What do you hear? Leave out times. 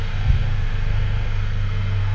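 Steady low hum of a bass boat's bow-mounted electric trolling motor running.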